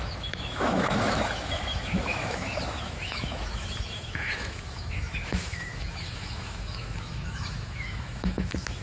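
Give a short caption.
Water sloshing and splashing around a wading Asian elephant, in two spells.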